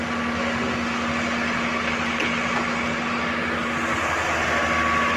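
Core drilling rig running steadily, drilling NQ-size core: a continuous mechanical hum with a constant low tone. A single short click about two seconds in.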